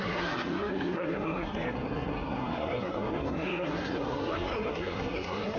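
Engine of a vehicle lapping the race circuit, its pitch sliding down as it goes past, then settling into a steadier note.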